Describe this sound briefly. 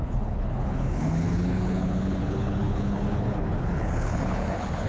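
Road traffic passing on the street.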